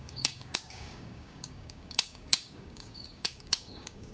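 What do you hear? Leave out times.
Shimano ST-TX30-7R seven-speed indexed thumb shifter clicking as its lever is worked through the gear positions.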